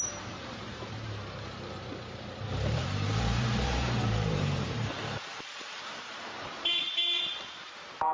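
A motorcycle engine runs at low speed, its pitch rising and falling once in the middle as it speeds up and eases off. In the last two seconds a vehicle horn beeps twice.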